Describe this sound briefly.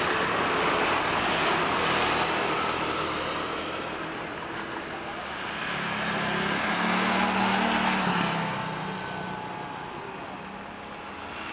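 Jet airliner engines at takeoff thrust, a loud roar that swells and fades as the aircraft roll past down the runway.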